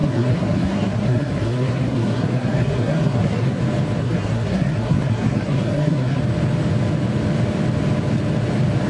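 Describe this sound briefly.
Steady cabin noise inside a Boeing 787-9 airliner in flight: a constant low rumble of airflow and engines, with a faint steady hum over it.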